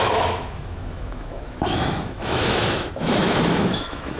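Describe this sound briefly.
A door being opened: several knocks and clatters with stretches of scraping or sliding in between.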